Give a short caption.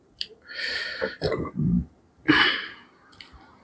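A man's breathing.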